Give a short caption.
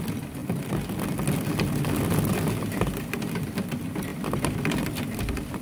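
A steady rain shower, with countless drops pattering on a hard surface.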